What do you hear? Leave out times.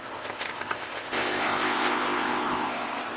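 Steady rain with traffic on a wet street.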